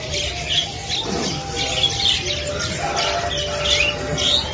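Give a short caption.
Many caged songbirds chirping and calling at once: a dense stream of short high chirps and quick sweeping whistles.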